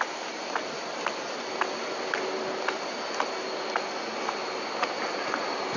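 Footsteps of a person walking at an even pace, about two short, sharp steps a second, with a faint steady high hum behind them.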